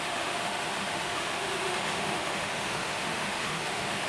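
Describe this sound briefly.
Crushing machine running steadily, a continuous mechanical noise with a steady hum, as it grinds material into small granules.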